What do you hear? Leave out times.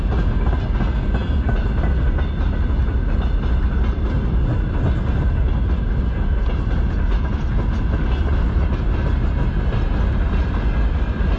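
Freight train of open gondola wagons rolling past close by: steady rumble with the clickety-clack of steel wheels over rail joints and a faint steady ringing tone above it.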